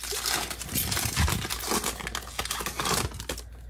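Foil wrapper of a Panini Prizm football trading-card pack being torn open and crinkled by hand: irregular crackling, thinning out near the end.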